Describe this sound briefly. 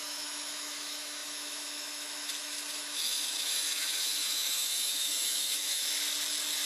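Angle grinder cutting and grinding steel: a steady motor whine under a loud rasping hiss that swells and eases as the disc is pressed into the metal.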